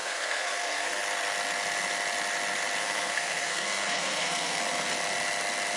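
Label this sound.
hand mixer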